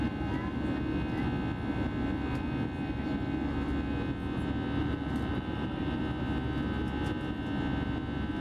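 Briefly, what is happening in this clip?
Airbus A320's turbofan engines and rushing airflow heard from inside the passenger cabin during the climb after takeoff: a loud, steady roar with several steady whining tones over it.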